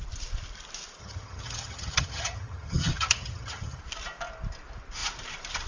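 Dry dead wood and brush being handled on the forest floor: scattered snaps and crackles of twigs with rustling, and a dull thump about two and a half seconds in.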